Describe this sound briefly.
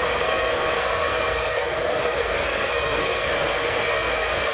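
Handheld electric blower running steadily with a constant whine over a rush of air, blowing wet acrylic paint out across a canvas.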